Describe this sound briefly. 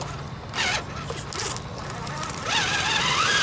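Traxxas TRX-4 RC crawler's electric motor and geared drivetrain whining in repeated bursts as it is throttled over rocks. The pitch rises and falls with each burst.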